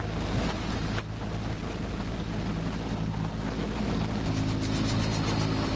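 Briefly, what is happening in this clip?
A sailboat's Vetus M3.29 inboard diesel engine running steadily under way.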